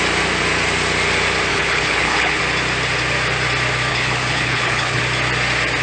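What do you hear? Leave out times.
Petrol engine of a 12-inch swingblade sawmill running steadily at high speed, spinning its circular blade as the saw head travels along the log.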